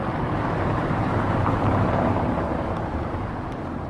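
A vehicle passing on a wet street: the rushing tyre hiss swells to a peak about two seconds in, then fades away.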